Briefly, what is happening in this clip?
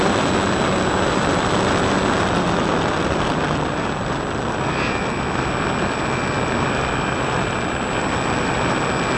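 Electric motor and propeller of a Precision Aerobatics Extra 260 radio-controlled model airplane in flight, recorded from a keyfob camera taped under the airframe, with heavy wind rush over the microphone.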